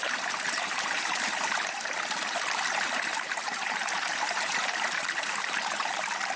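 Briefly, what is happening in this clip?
Shallow creek water running and trickling over a rock in an even, unbroken babble.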